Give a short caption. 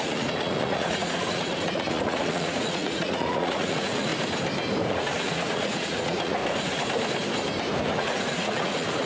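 Cars of a mixed freight train rolling past close by: a loud, steady clatter of steel wheels on the rails with a regular clickety-clack as the cars go by.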